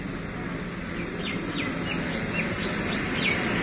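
A small bird giving a series of about six short, falling chirps over a steady low outdoor background noise.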